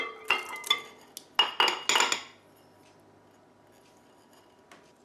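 A small bowl knocking and clinking against the glass bowl of a stand mixer about six times in quick succession as crushed pineapple is tipped and tapped out into it.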